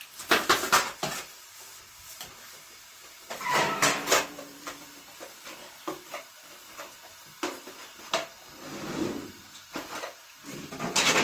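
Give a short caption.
Intermittent knocking and clattering of objects being handled, in several short bursts with pauses between.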